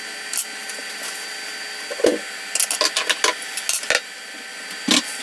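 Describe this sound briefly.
Light clicks and knocks of a spatula and other utensils against a steel frying pan on an induction hob while an omelette is folded.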